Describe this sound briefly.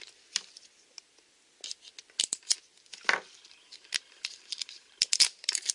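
Crinkling plastic shrink-wrap on a Pikmi Pops surprise package as it is handled and cut open.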